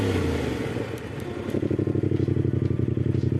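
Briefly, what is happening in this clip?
Yamaha MT-07 parallel-twin engine idling and being revved in repeated throttle blips and one longer rev, pitch rising and falling each time, heard through its modified stock two-into-one exhaust.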